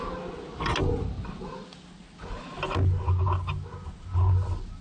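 Clicks and knocks of hands and tools working on the parts and wiring of a JBL Xtreme 1 Bluetooth speaker being taken apart: a sharp one about a second in and another near three seconds, followed by short stretches of low hum.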